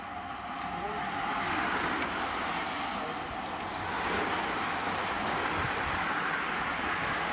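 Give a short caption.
A bunch of road-racing bicycles passing close by in several swells, a rushing of tyres and air that rises and fades, with voices in the background.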